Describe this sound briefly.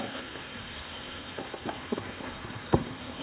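A cardboard power-tool box being handled on a workbench: scattered light taps, scrapes and knocks.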